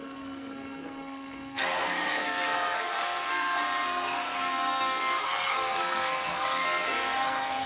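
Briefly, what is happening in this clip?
Electric jointer running, its cutterhead loudly planing a wooden plank in three stretches of cutting as the board is fed across, to flatten and square its face. Between passes the motor hums on its own.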